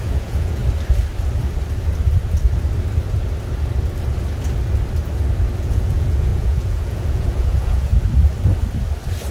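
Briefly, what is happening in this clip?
Hurricane Ian's wind gusting through the trees over a steady hiss, with low rumbling surges where gusts hit the microphone.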